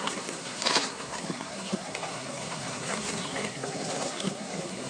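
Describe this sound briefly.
Doberman chewing a whole raw quail: irregular crunching and cracking of the small bird's bones, with sharp crackles scattered throughout, over a steady low hum.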